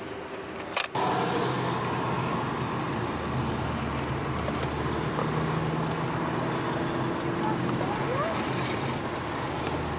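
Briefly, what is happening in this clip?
Road and engine noise heard inside a moving car.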